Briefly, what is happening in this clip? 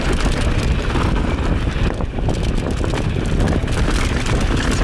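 Mountain bike riding fast down dirt singletrack: wind buffeting the camera microphone and tyres rolling over the dirt. Many short knocks and rattles come from the bike jolting over bumps.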